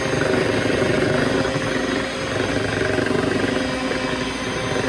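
Electric hand mixer running steadily, its twin beaters whisking banana bread batter in a glass mixing bowl.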